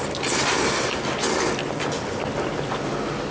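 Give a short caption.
People slurping and chewing instant ramen noodles: several short noisy slurps and sniffs between quieter chewing.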